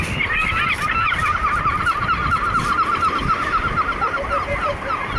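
Gulls calling: many short repeated calls, running together fast from about a half to three and a half seconds in, over a low rumble.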